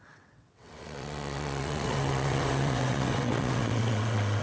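A motorcycle engine comes in about a second in, grows louder over the next second or so, then runs steadily.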